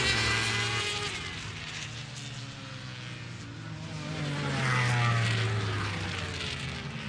Donington Park Circuit, Derby, United Kingdom - British Motorcycle Grand Prix 2005 ... moto grandprix ...
British Motorcycle Grand Prix 2005 ... free practice one ... part one ... the era of the 990cc bikes ... single point stereo mic to minidisk ...
22 August 2005, 09:50